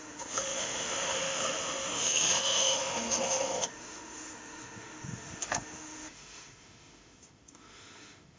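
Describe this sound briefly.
Wood lathe running with a steady hum while a turning tool cuts into the spinning yew workpiece near the chuck, parting part of it off. There are two long loud scraping cuts.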